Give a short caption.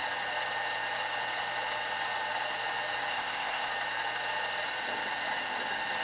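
Milling machine running steadily: an even motor-and-spindle whir with a few constant whining tones.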